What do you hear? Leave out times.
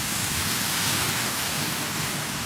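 Steady road noise inside a truck cab on a wet road: a low rumble under the hiss of tyres on wet pavement.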